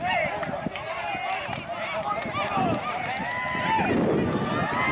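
Several people's voices talking and calling out at once on an open football pitch, with a few long held calls about three and a half seconds in and near the end.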